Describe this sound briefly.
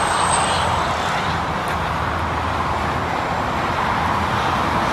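Steady road traffic, an even rush of tyre and engine noise that swells and eases slightly.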